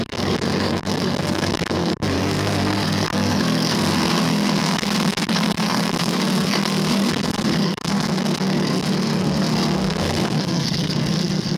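Off-road vehicle engine running loud and steady close to the microphone, with a couple of brief dips in level.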